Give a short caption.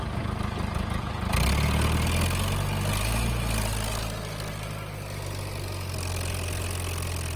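David Brown 995 tractor's three-cylinder diesel engine running steadily.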